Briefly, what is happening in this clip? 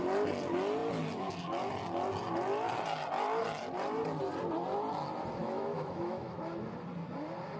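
Drift car engines running at high revs.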